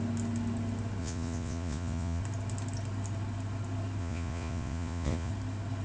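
A little cooking oil heating in a rectangular pan on an electric hob, giving faint, scattered crackles over a steady low hum, with one small click about five seconds in.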